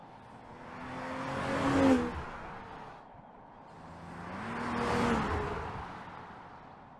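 BMW X3 M40i's turbocharged straight-six passing by twice, swelling in and fading away each time, about one and a half seconds in and again three seconds later. On each pass the engine note climbs under acceleration, then drops away as the car goes past.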